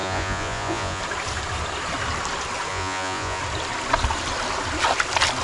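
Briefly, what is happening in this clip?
Steady running water with many short clicks and knocks of stones and a hand tool striking and scraping gravelly rock.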